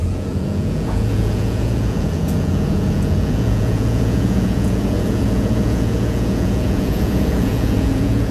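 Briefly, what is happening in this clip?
PAZ 320414 city bus heard from inside the cabin.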